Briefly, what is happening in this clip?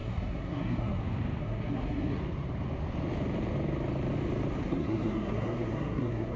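Off-road enduro motorcycle engine running under way, heard from on the moving bike.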